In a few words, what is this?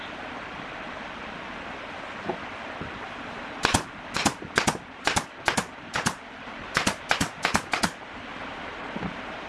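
nail gun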